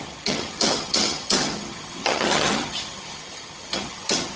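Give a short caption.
Hammer driving tacks through canvas into a wooden stretcher bar.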